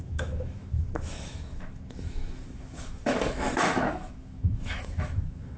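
Scattered light knocks and clicks of work in an opened ceiling, with a short rustling scrape about three and a half seconds in, over a faint steady hum.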